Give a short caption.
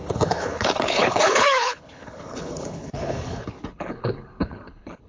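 Skateboard with Alva 101A conical urethane wheels and Independent 169 trucks rolling and carving on concrete, with repeated clacks and knocks of the board and trucks.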